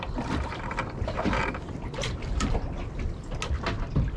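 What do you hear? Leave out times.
Spinning fishing reel being wound, its gears and mechanism clicking irregularly.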